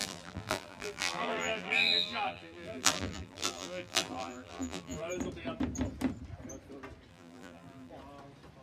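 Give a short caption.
Ball hockey play.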